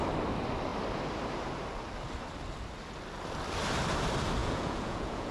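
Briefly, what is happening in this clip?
Sea waves breaking and washing up a beach.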